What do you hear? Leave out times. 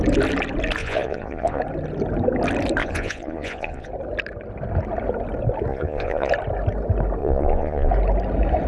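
Muffled rushing and gurgling sea water, heard from a camera held underwater, with scattered sharp knocks and splashes.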